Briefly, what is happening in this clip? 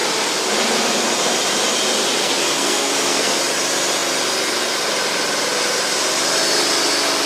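Wood-Mizer LT15 band sawmill running, its band blade cutting through a hard maple log.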